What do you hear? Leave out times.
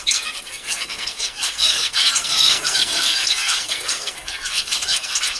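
A flock of zebra finches calling, with many short, high calls overlapping without a break.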